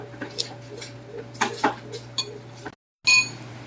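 Metal spoon clinking against a ceramic bowl of noodle soup: a few light clinks, then one much louder clink about three seconds in, over a steady low hum.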